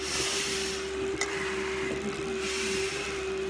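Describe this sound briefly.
Firefighter breathing hard through an SCBA facepiece and demand regulator during a stair climb.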